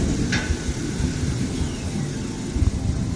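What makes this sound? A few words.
room tone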